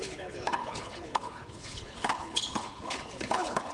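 Big rubber handball being slapped by open hands and hitting the concrete court walls during a rally: a series of sharp, irregular smacks.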